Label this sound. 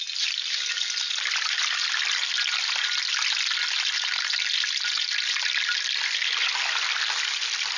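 frying fish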